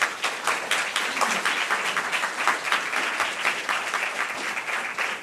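Audience applauding, dense clapping that begins at once and starts to die down near the end.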